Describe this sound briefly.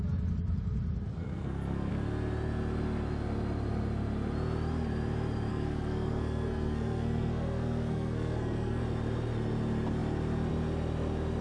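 ATV engine running steadily at a held speed, with a low rumble and a faint high whine.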